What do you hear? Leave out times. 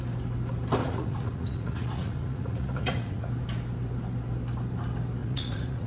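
Workshop handling sounds while a milling vise is swapped on the mill table.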